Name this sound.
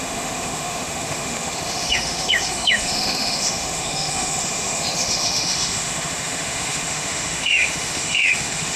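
bird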